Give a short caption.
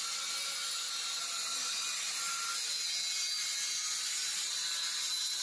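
Puma 2019 Professional electric sawmill sawing through timber: a loud, steady high hiss of the blade in the wood over the hum of its motors.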